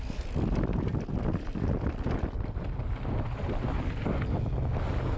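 Mountain bike ridden fast down a rough forest trail: a constant rush of wind on the camera microphone, with the bike rattling and clattering as its tyres run over rocks and roots.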